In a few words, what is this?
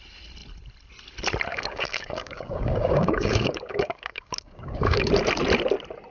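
scuba bubbles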